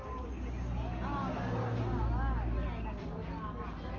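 A motor vehicle engine hums, swelling louder in the middle and easing off near the end, under people talking.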